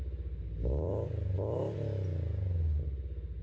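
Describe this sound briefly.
Scion FR-S flat-four boxer engine breathing through unequal-length headers and an Invidia N2 cat-back exhaust, starting up and settling into a steady high idle.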